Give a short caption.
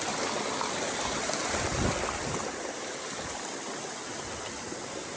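Rushing water of a waterfall and its creek, a steady hiss.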